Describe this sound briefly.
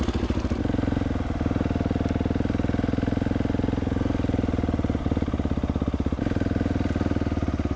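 Motorcycle engine running steadily under way on a dirt road, heard from the rider's own bike.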